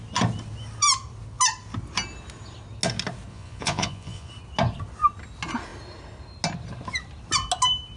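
Metal tools working on a VW bus wheel's lug bolts and hubcap clips: a string of separate clanks and clicks from the wrench and socket, with two short high squeaks a little over half a second in.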